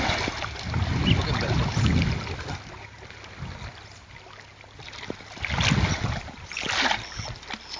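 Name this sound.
water splashing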